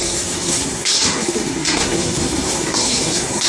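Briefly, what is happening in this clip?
Clatter of dishes and metal utensils.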